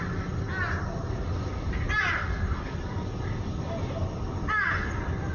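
A crow cawing four times, short harsh calls with the two loudest about two and four and a half seconds in, over a steady low rumble.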